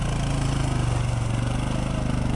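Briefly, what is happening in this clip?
ATV engine working as the quad climbs over snow and dirt mounds.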